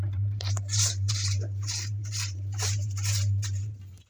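A hand brush scrubbing a wet, soapy suit jacket on the floor, about three short scratchy strokes a second. A steady low hum runs underneath and stops shortly before the end.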